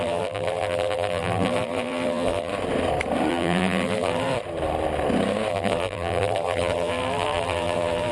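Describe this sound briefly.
125 cc two-stroke motocross bike's engine revving hard at close range, its pitch climbing and dropping over and over as the throttle is worked around the dirt track, with wind rushing over the microphone.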